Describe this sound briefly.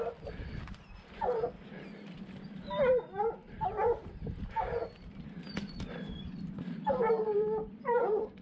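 Hunting hounds baying treed at the foot of a tree.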